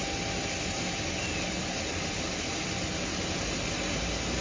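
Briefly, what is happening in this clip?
Wheel loader's diesel engine running steadily.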